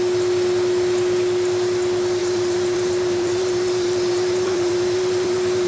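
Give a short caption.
A steady, unbroken, single-pitched tone.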